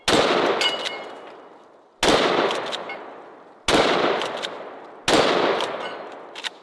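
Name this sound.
shotgun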